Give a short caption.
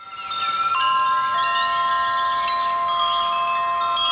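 Wind chimes ringing: many metal tones at different pitches struck at irregular moments, each ringing on and overlapping the others.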